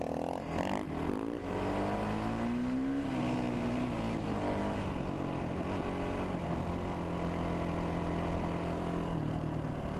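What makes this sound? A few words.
motorcycle engine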